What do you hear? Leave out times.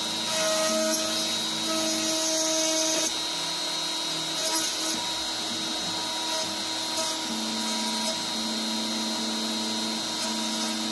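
DeWalt compact router, mounted as the spindle of a Shapeoko CNC machine, running steadily as its small bit mills a truss rod channel into a wooden guitar neck blank.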